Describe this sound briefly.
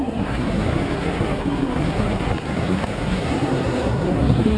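Airflow buffeting the microphone of a camera on a tandem skydiver's wrist while gliding under an open parachute canopy.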